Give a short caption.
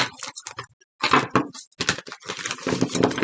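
Tarot cards being shuffled by hand, the deck split and riffled together in a run of papery flutters and taps with short pauses between them.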